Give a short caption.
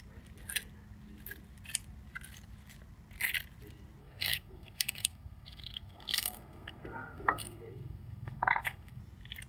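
Kitchen scissors snipping crisp deep-fried tofu skin (yuba).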